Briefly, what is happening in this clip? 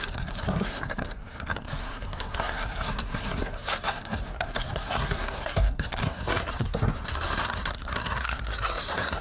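Plastic wrap and a cardboard box being handled up close, a continuous crinkling and crackling full of small clicks.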